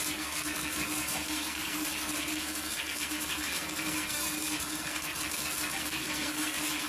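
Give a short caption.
Large toolchanger 3D printer printing at high speed: its motors buzz and whine continuously as the print head makes rapid short moves, over a steady hum.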